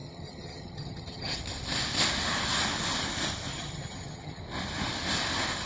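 Dry fallen leaves rustling and crunching as a child runs into a leaf pile and flails about in it, loudest around two to three seconds in.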